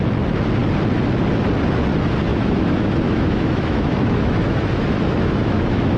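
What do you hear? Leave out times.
Two-seater Indy car at racing speed: engine and wind rush heard from the cockpit as one loud, steady noise with no distinct engine note and no rise or fall in level.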